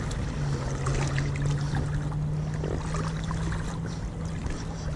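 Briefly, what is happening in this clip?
River water sloshing and swirling around a wading angler, close to the microphone at the water's surface.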